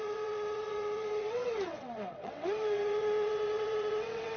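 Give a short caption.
DeWalt FLEXVOLT cordless leaf blower running with a steady whine, blowing across berries poured down a screen to clean them.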